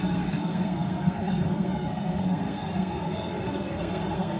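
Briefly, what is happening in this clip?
Steady distant rumble of an Airbus A320-214's CFM56 jet engines as the airliner taxis on the runway, with a few faint high chirps now and then.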